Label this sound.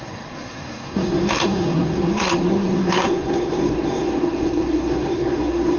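camera shutter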